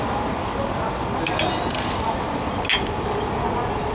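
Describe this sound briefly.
Sharp clinks and taps of a teaspoon and a small porcelain espresso cup on its saucer.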